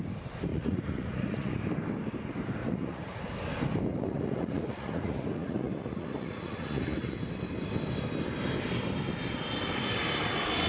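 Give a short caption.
Airbus A330-300 airliner on final approach with landing gear down, passing low overhead.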